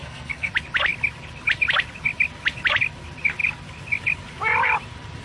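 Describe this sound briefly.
Quail (batair) calling over and over: short, sharp notes in quick twos and threes.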